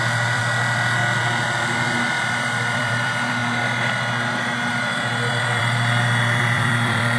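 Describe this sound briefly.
Small electric RC helicopter (WLToys V911) in flight: a steady motor whine and rotor buzz made of several held tones, swelling and easing gently as it flies.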